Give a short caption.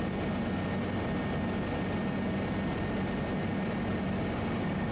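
Helicopter in flight, heard from inside the cabin: a loud, steady engine and rotor drone with a constant low hum and a thin high whine, unchanging throughout.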